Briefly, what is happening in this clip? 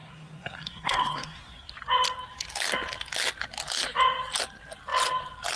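Crunching and chewing of raw vegetables close to the microphone, with many sharp crunches. A dog barks in short yaps again and again in the background.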